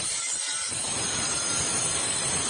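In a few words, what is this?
angle grinder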